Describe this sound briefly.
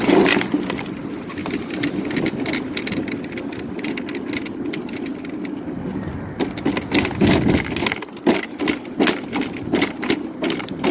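Electric mobility scooter running along a concrete sidewalk with a steady hum, its body and front basket rattling and clicking over the pavement.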